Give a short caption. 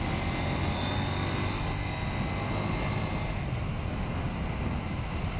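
KTM 790 Duke's 799 cc parallel-twin engine pulling steadily in fourth gear at about 85–95 km/h, its pitch rising and falling gently with the throttle, with wind rushing over the microphone.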